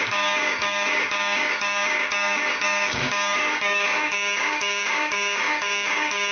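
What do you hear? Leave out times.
Mechanical vibrating fire alarm horns (Federal Signal Vibratone type) sounding on march time.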